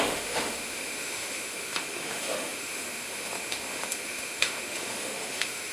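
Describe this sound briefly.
Tea heating in an aluminium pot on a gas stove with a steady faint hiss.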